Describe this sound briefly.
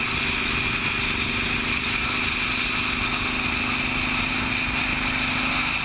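Motorcycles cruising at highway speed, heard from a camera on a moving bike: a steady engine drone under constant wind and road rush.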